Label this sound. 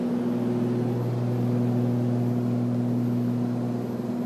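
airplane engine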